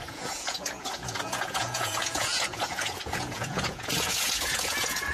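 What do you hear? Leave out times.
Wild boars grunting and feeding.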